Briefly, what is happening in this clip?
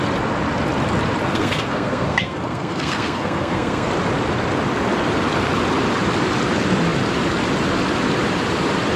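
Fast-flowing river water rushing steadily.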